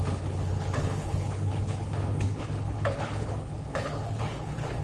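Cheese toastie frying in a pan, with crispy grated cheese sizzling around it, while a metal fork scrapes and taps against the pan a few times to work the crunchy cheese bits loose.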